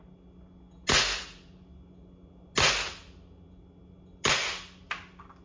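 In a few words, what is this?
BB pistol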